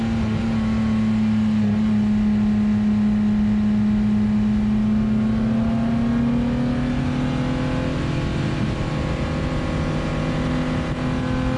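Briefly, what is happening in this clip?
VQ35DE V6 engine of a swapped Datsun S30 Z car pulling at steady part throttle.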